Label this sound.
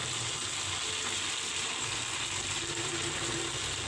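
frying oil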